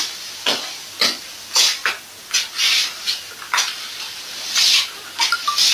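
Floor squeegee pushed in quick strokes across a wet floor: a dozen or so short swishes at an uneven pace, the loudest about five seconds in, followed by a brief squeak.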